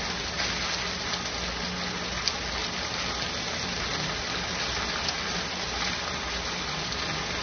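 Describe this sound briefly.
Thin strips of marinated beef sirloin searing in oil in a frying pan over medium-high heat: a steady, dense sizzle, with a few light clicks along the way.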